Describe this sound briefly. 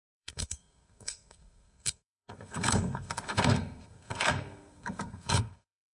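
A flat's wooden front door being unlocked and pushed open: a few light clicks.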